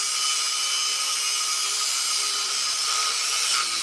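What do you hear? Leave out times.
Angle grinder with a cutting disc cutting through stainless steel tube.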